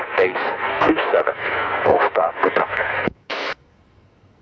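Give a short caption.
Aviation radio traffic heard over the aircraft intercom: a series of voice transmissions, each cutting in and out abruptly, with a thin band-limited sound and near silence between calls.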